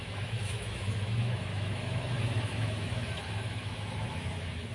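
A steady low hum, with a few faint clicks from wires being handled.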